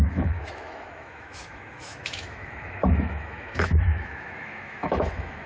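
Dull knocks of spray-paint gear set down on a wooden painting table: a spray can and the round mask lifted off the painted planet. About six knocks come in three clusters, near the start, around two and a half to three and a half seconds in, and about four and a half seconds in.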